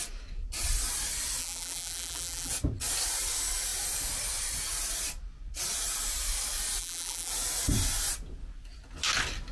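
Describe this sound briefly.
HVLP paint spray gun hissing as it sprays: a run of short trigger pulls.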